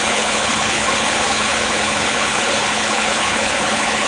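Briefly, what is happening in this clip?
Hot-air heat gun with a narrow reducer nozzle blowing steadily as it welds a composite plastic strip.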